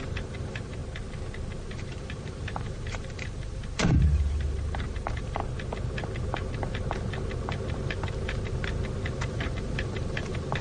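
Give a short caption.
Rain: scattered drops ticking on a car's body and windshield.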